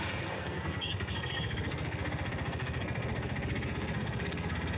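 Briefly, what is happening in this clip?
Small single-cylinder auto-rickshaw engine running as the vehicle drives along, with road and wind noise.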